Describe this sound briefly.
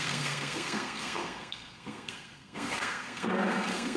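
A small motorcycle's engine running while the bike is walked and turned by hand, with uneven thumps and scuffs.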